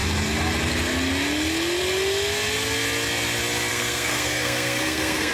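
Pulling truck's engine under load, its pitch climbing steadily for about three seconds, holding, then dipping near the end.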